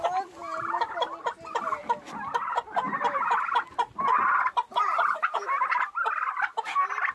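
A poultry house full of domestic chickens and young white turkeys calling over one another: busy, overlapping clucks and chirping calls, dotted with short clicks, while the birds are given fresh-cut grass.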